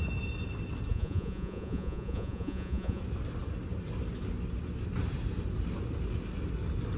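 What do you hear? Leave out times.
Freight train cars rolling past on the rails.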